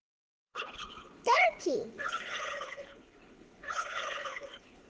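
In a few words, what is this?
turkey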